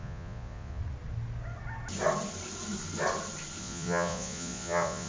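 A low hum gives way, about one and a half seconds in, to the steady hiss of a rain shower head spraying water. Over the water come four short barks, about a second apart.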